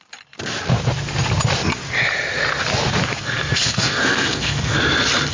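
Metal tent-pole sections being handled and pulled apart at their frozen joints: a few light clicks, then from about a second and a half in a continuous rumbling scrape with short squeaks.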